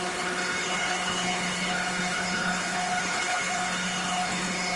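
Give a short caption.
Door sizing machine running loudly: its saw motors hum and whine steadily while a door panel is fed between the two cutting heads and its edges are trimmed.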